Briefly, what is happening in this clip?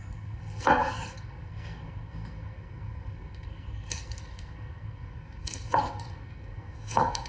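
Cleaver chopping broccoli on a wooden cutting board. There are five sharp chops.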